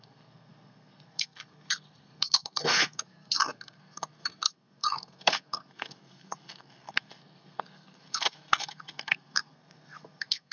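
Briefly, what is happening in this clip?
Pringles potato crisps bitten and chewed close to the microphone: clusters of sharp crunches, one after each bite, with short pauses between.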